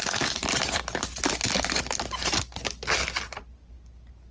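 Foil wrapper of a Panini Prizm football card pack crinkling and tearing as it is opened by hand, stopping suddenly about three and a half seconds in.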